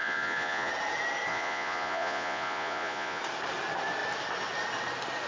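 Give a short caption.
Siemens S70 streetcar passing and pulling away.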